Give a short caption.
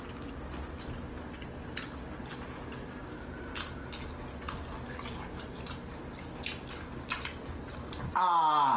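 Closed-mouth chewing of whole steamed momos: faint scattered mouth clicks over a steady low room hum.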